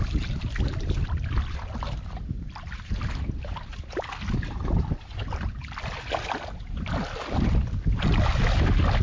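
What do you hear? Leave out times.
Irregular sloshing and splashing of water and wet mud, with low wind rumble on the microphone.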